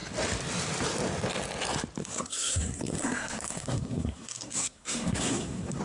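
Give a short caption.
Rustling and scraping of a phone microphone rubbing against clothing as the phone is handled, with scattered sharp knocks and clicks.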